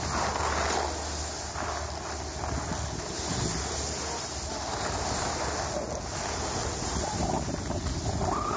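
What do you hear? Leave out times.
Wind buffeting the microphone while skiing downhill, mixed with skis scraping over packed snow.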